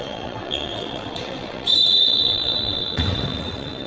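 Basketball shoes squeaking in short, high chirps on a hardwood court, and a basketball bouncing once a little after three seconds in. The loudest sound is a high, steady tone that starts about two seconds in and fades over about two seconds.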